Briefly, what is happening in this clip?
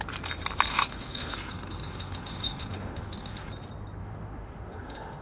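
Small bell of a fishing rod's bite alarm tinkling on and off just after the cast, following clicks and rattles of tackle being handled.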